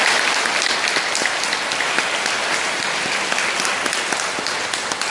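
Audience applauding, a dense patter of many hands clapping that is strongest at the start and slowly dies down toward the end.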